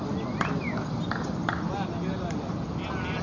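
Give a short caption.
Open-air field ambience of players' voices calling out at a distance, with scattered short, high-pitched calls over a steady low murmur.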